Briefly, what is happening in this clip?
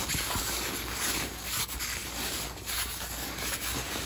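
Fabric rustling and rubbing as a flexible body armor panel is pushed and squeezed into a backpack's padded compartment, with a few soft knocks along the way.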